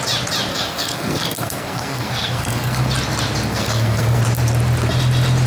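Small birds chirping in short, quickly falling chirps, rapid in the first second and scattered after. Light clicks come through now and then, and a low steady hum builds from about two seconds in.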